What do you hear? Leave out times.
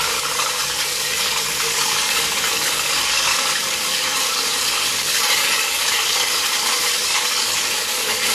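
Orbital floor machine running steadily, its pad scrubbing carpet in encapsulation cleaning.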